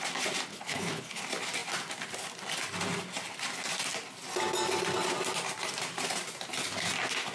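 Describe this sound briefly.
Kitchen handling noises: clinks and knocks of steel pots and utensils and the rustle of a paper sugar bag.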